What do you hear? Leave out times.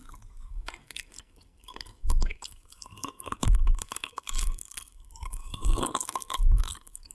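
Candy being chewed and crunched close to the microphone, a dense, irregular run of crunches and mouth sounds that comes in louder bouts.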